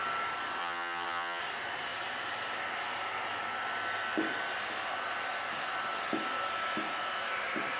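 Handheld heat gun blowing steadily on vinyl wrap film, its air rush carrying a faint steady whine. A few short soft knocks come in the second half.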